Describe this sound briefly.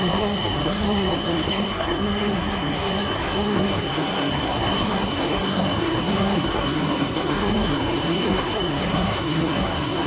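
CNC vertical machining centre cutting connecting rods held in a hydraulic fixture, with coolant spraying.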